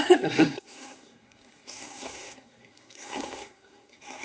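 A short spoken word opens it. Then thin wheat noodles in anchovy broth are slurped in four short bursts about a second apart.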